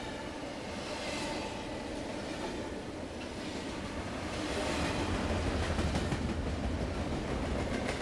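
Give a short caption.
Double-stack intermodal freight train passing close at speed: a loud steady rumble of steel wheels with repeated clickety-clack over the rail joints.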